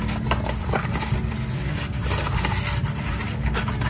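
Small clicks and rustles of nail products and their packaging being handled, with one sharper click about four seconds in.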